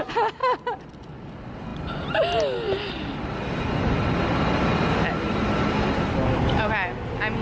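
A steady noise that builds up over a few seconds and holds, with short bits of talk at the start and near the end.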